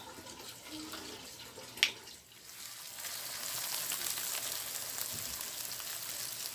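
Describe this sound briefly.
Panko-breaded aji (horse mackerel) fillet frying in hot oil in a pan: a steady sizzle full of sharp crackles and pops.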